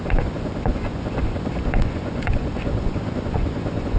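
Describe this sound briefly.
A hiker's footsteps crunching on a dirt and gravel trail at walking pace.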